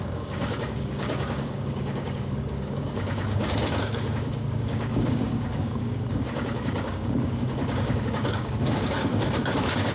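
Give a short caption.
Mercedes-Benz city bus heard from inside near the front.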